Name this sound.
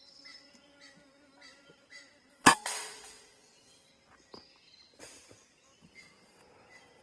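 air rifle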